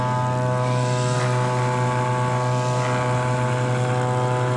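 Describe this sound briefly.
Petrol backpack brush cutter.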